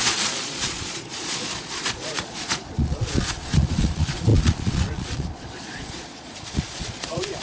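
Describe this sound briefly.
Thin plastic grocery bag rustling and crinkling as it is handled, with brook trout being shaken in flour and seasoning to coat them.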